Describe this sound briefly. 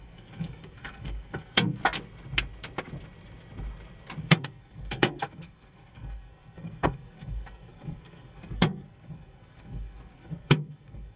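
Rain falling with hailstones striking hard surfaces: a steady hiss.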